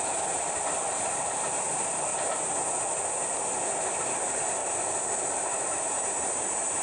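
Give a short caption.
KRL Commuter Line electric train running away along the track, its rumble slowly easing.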